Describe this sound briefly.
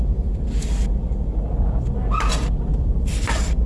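Kitchen knife slicing tomatoes on a thick wooden chopping block.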